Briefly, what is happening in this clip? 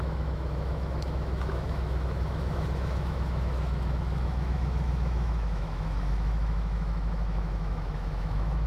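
Off-road Jeep engine running under load as it wades through water, with the wake splashing.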